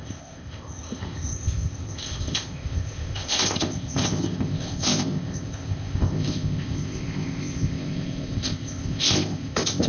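Steel reinforcing bars clanking and scraping against each other as they are handled in the beam formwork: a string of sharp metallic clanks, the loudest near the end, over a steady low rumble.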